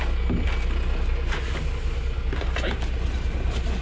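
A steady low motor hum, with a few light knocks and clatters scattered through it.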